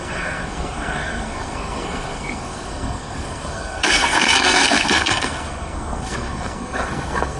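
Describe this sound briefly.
Small electric depron-foam biplane landing on asphalt.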